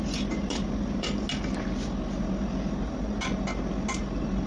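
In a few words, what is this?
ladle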